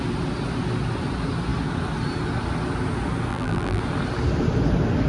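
Steady outdoor city ambience, mostly the hum of traffic on the street below. It starts abruptly a moment in.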